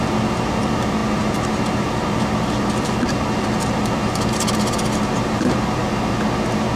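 A few small, sharp metal clicks and taps of a screwdriver at work on screws in an aluminium bracket, three of them standing out a second or so apart, over a steady low hum.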